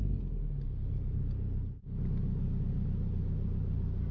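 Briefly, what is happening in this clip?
Straight-piped 2004 Subaru WRX STI's turbocharged 2.5-litre flat-four running loud at low revs at crawling speed, with a few short rises in revs.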